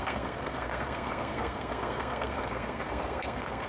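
Tilapia curry simmering in a large steel pot, a soft steady bubbling with faint scattered pops and one sharper click about three and a half seconds in.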